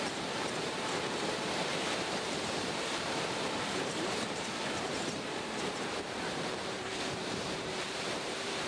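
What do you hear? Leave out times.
Airflow rushing over the onboard camera microphone of a flying Bixler/Sky Surfer foam RC plane, with a faint hum from its electric motor and propeller underneath that sinks slightly in pitch.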